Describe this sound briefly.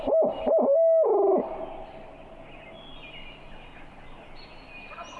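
Barred owl hooting, given as a turkey hunter's locator call to make a roosted gobbler gobble. It is loud and close: four short hoots.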